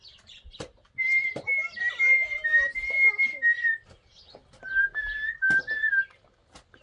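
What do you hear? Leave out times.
A person whistling a tune in three short phrases of held, stepping notes, with a few sharp knocks in between.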